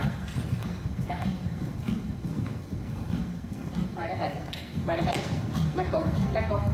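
A horse cantering on the soft sand footing of an indoor arena, its hooves thudding dully and unevenly.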